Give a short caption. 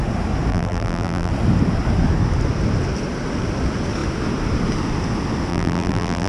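Ocean surf washing around the legs in shallow water, with wind buffeting the microphone.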